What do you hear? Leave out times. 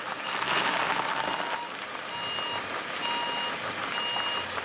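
Vehicle backup alarm beeping at an even pace, over a loud steady rushing background.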